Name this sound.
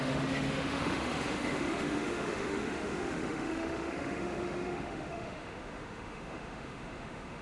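traffic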